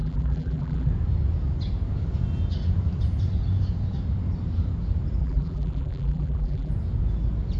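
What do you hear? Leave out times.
Outdoor ambience: a steady low rumble with short, high bird chirps scattered throughout.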